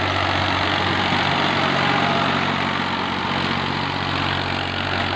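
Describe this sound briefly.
Ford 4000 tractor's three-cylinder engine running steadily under load while it pulls a tillage implement, gradually fading as the tractor draws away.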